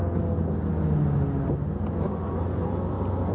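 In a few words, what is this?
ice resurfacer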